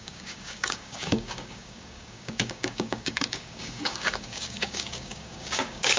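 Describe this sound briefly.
A deck of tarot cards being shuffled by hand: bursts of quick, light card clicks with quieter pauses between them.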